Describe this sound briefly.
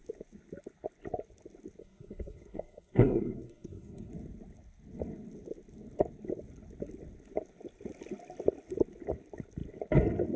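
Water gurgling and sloshing around an underwater action camera during a spearfishing freedive.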